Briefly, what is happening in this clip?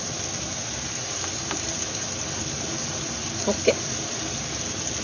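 Tomato sauce in olive oil bubbling and sizzling in a frying pan while it is reduced, a wooden spatula stirring it through, with a couple of sharp taps.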